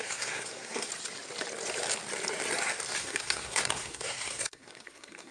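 Skate blades scraping on natural ice and pole tips clicking against it as a group of tour skaters shuffles about. It drops abruptly to quieter scraping about three-quarters of the way through.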